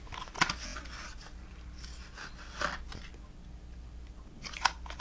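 Hands handling a small item close to the microphone: soft rustling with a few sharp clicks scattered through, the loudest about three seconds in and near the end.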